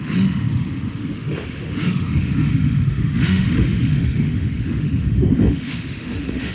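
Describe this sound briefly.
A full field of motocross bikes idling and revving at the starting gate, many engines overlapping in a dense, continuous drone, with throttles blipped up and down again and again.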